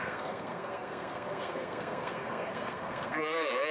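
A roped calf bawls once near the end, a short wavering call, as it is held down and tied, over a steady background hiss.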